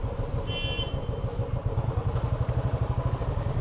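Royal Enfield single-cylinder motorcycle engine idling with a steady low beat. A short high-pitched tone sounds briefly about a second in.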